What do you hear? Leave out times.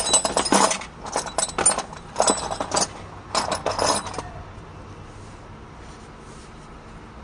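Metal hand tools clinking and rattling: a socket wrench and extension worked on the cylinder-head bolts of a Hino six-cylinder engine.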